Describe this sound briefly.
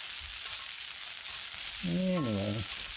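Meat juices and grease sizzling on a hot Blackstone flat-top griddle, a steady high hiss.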